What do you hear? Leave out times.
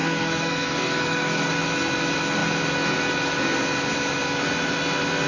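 Steady electrical hum with several faint whining tones held at constant pitch over a light hiss; nothing from the feeding raccoons stands out above it.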